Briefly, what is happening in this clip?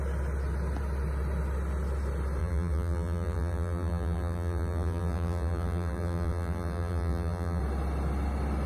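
Caterpillar E120B excavator's diesel engine running steadily close by, a constant low hum.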